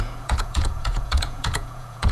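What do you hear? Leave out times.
Typing on a computer keyboard.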